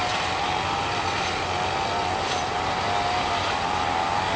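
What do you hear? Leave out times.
Distant airliner's jet engines on landing approach: a steady rush of jet noise with a faint whine that wavers slowly in pitch.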